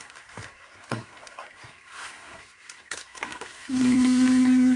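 Paper pages of a cut-out picture book rustling and flipping as they are handled, with light taps. About four seconds in, a steady hummed 'mmm' held for about a second.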